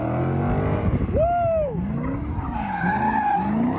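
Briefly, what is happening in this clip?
A car doing donuts on a parking lot: its engine is revved hard.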